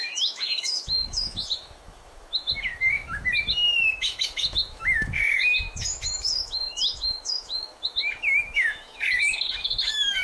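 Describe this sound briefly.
Songbirds chirping and singing faintly in short, quickly repeated phrases of high notes, with pauses between phrases.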